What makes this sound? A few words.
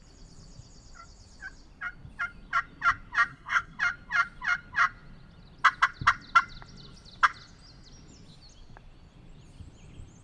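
turkey call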